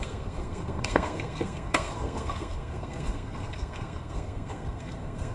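Raw rice, water and shredded burdock being stirred in a metal rice-cooker inner pot, a soft scraping with a few sharp clicks.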